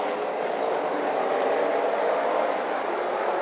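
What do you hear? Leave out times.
Outlaw super late model race cars' V8 engines running at racing speed around the oval, a steady drone of several engines at once.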